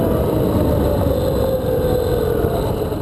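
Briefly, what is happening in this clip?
Motorcycle engine and wind noise heard from the rider's seat as the bike slows.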